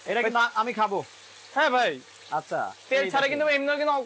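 A whole fish frying in oil in a nonstick pan on an electric cooktop, a faint steady sizzle under a person's voice, which comes in short phrases and is the loudest sound.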